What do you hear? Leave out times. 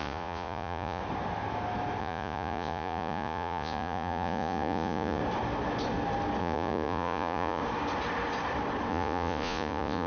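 Running sound inside a JR 209 series 3100-subseries EMU with a GTO-VVVF inverter and MT73 traction motors.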